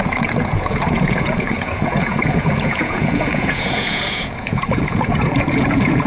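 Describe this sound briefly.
Scuba regulator breathing heard underwater.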